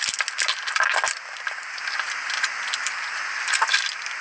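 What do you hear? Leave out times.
Irregular small clicks, scrapes and rattles as screws are undone with a precision screwdriver and the plastic parts of a Canon Epoca camera are handled and pulled apart; a few louder clicks stand out.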